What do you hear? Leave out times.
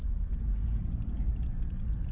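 Toyota Land Cruiser LX engine and road noise heard inside the cab while driving at speed: a steady low rumble with engine tones that shift in pitch.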